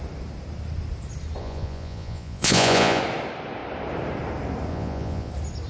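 A single rifle shot about two and a half seconds in: one sharp crack whose report trails off over about a second.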